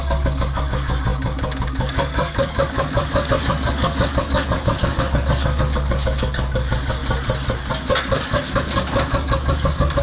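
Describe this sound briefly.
Lanz single-cylinder hot-bulb two-stroke engine of an articulated steel-wheeled tractor running with a steady, rapid pop-pop beat while the tractor is driven slowly.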